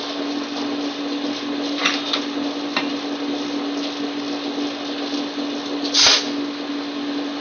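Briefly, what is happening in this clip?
Steady machine hum with faint fast ticking.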